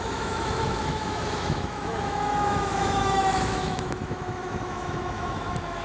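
Fire engine siren with its tone falling slowly and steadily in pitch, over the running noise of the moving truck. A few sharp clicks sound about three and a half seconds in.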